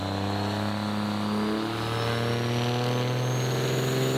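Dodge Ram Cummins turbo-diesel pickups held at the drag-strip start line, building boost before launch. The deep engine note steps up in pitch about two seconds in and keeps climbing, under a high turbo whine that rises steadily in pitch.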